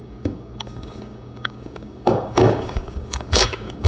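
Handling noise from a phone being moved and set in place: a handful of sudden knocks and thuds with some rubbing, mostly in the second half.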